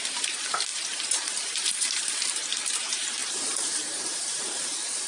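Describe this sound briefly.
Sliced okra (bhindi) deep-frying in hot mustard oil in a kadhai: a steady sizzle with scattered sharp pops and crackles, easing slightly as the batch cooks.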